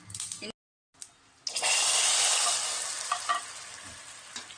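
Hot caramelised sugar with ghee hitting a pot of hot milk payasam, sizzling loudly for about a second and then fading away. Two metal clinks follow.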